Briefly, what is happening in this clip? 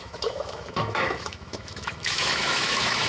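Water sloshing and trickling as hands handle boiled potatoes in a steel basin of water.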